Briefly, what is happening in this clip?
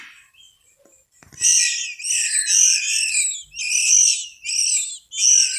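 A bird calling: faint scattered chirps.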